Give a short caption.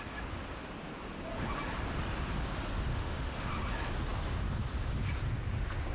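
Wind blowing across the microphone: a steady, low, noisy rush.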